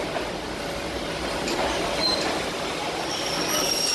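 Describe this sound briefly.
Vietnam Railways passenger coaches rolling slowly alongside a station platform, a steady rumble and clatter of wheels on rail.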